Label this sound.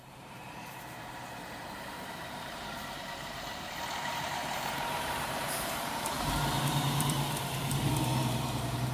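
fire engine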